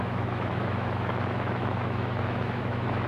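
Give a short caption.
A steady rumbling noise from the old film's soundtrack.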